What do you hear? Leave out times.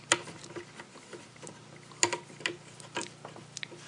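Scattered light clicks and taps of a knife blade and metal parts being handled in a Wicked Edge sharpener's clamp as the blade is set in position.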